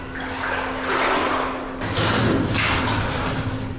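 Footsteps wading through cold, shallow cave-stream water: a few swishing splashes, the sharpest about three quarters of the way in.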